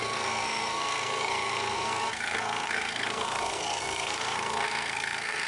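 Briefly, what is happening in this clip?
Scroll saw running with its reciprocating blade cutting through a wooden board.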